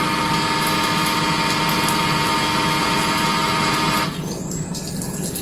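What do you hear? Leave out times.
Keurig K-Compact single-serve brewer running a cleansing brew of plain hot water, its pump humming steadily as water streams into a ceramic mug.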